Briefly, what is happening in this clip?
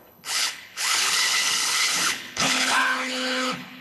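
Orgapack OR-T battery strapping tool working a plastic strap in soft mode, with reduced tension force. A few clicks as the strap is set in.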